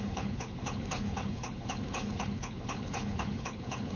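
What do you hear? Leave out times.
Car engine idling with a rapid, even knock on every beat over a low running hum: an internal engine knock at idle.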